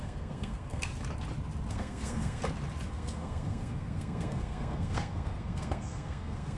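Italo AGV high-speed train heard from inside the carriage while it runs at moderate speed: a steady low rumble, with irregular clicks and knocks from the wheels crossing rail joints and points.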